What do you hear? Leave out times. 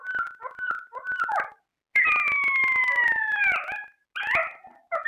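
Caged Alexandrine parakeets calling.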